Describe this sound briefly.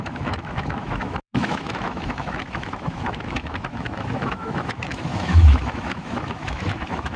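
Express passenger train running at speed: a steady rush of wheels on rail and wind.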